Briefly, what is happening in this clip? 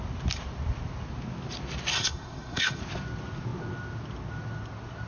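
Knife and carcass handling on a styrofoam cooler lid while an iguana's skin is scored: scattered sharp clicks and scrapes.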